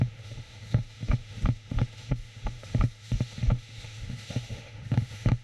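Quick footsteps on a concrete floor, about three a second, each a heavy thump, over a steady low hum.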